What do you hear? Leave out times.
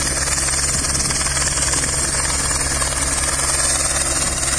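Helicopter running steadily on the ground, a constant loud sound with a low hum that does not change.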